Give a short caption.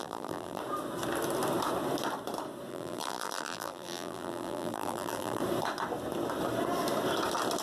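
Plastic toy food clattering and knocking as the pieces are handled and put into a bowl, with a run of irregular sharp clicks over rustling handling noise.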